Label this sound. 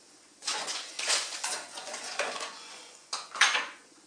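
spice jars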